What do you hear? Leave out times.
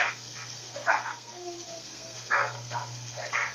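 A dog whining and yipping in short, irregular bursts over a low steady hum.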